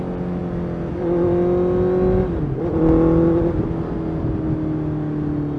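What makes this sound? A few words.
motorcycle engine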